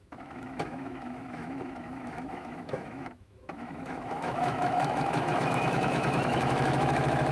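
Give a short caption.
Juki HZL-F600 Exceed computerized sewing machine stitching a strip of fabric binding.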